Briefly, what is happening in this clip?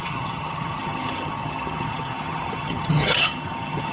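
Metal ladle knocking against the side of an aluminium pot of molokhia as it is stirred.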